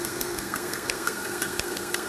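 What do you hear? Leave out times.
Electric stand mixer with a paddle attachment running steadily at medium speed, beating egg into creamed butter and sugar.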